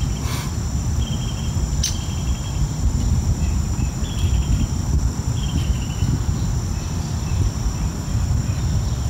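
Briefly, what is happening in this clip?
Steady high-pitched insect trilling, with short faint chirps scattered through and a low rumble underneath.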